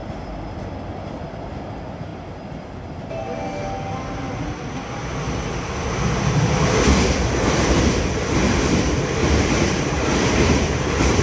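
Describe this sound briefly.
A Korail passenger train rolls away along the platform, its wheels clicking over the rail joints.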